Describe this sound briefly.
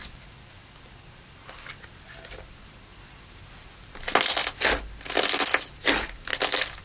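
Hands squishing and kneading clear slime mixed with crushed eyeshadow: sparse sticky pops and clicks.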